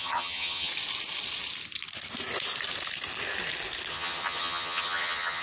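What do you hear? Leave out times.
Fish frying in hot oil in a pan over a campfire.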